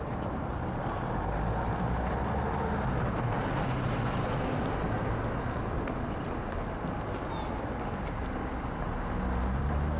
Berlin: Vermessungspunkt Maybachufer / Bürknerstraße - Klangvermessung Kreuzkölln ::: 06.12.2011 ::: 16:00
Berlin, Germany, 6 December 2011, 16:00